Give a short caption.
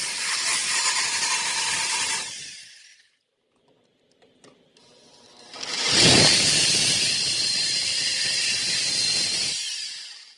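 Reciprocating saw cutting through the steel of a truck frame, run in three bursts.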